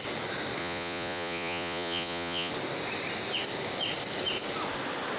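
Golibaje batter balls deep-frying in hot coconut oil in an iron kadai, the oil sizzling with a steady hiss. A bird chirps over it with short falling notes about twice a second, stopping near the end.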